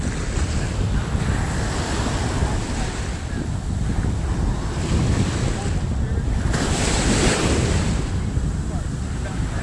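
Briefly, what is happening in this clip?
Wind buffeting the microphone over surf on a shore.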